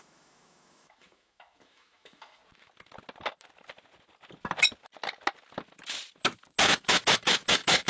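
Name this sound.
impact wrench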